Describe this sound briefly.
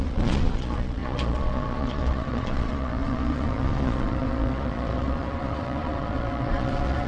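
Inside a 1992 Mercedes-Benz O405 city bus under way: a whining drivetrain tone rising slowly in pitch over the low rumble of the diesel, fading out and coming back a few times.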